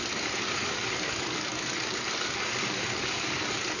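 Consew 226 industrial sewing machine running steadily on its clutch motor, a constant mechanical whir while the belt-driven bobbin winder winds thread onto the bobbin.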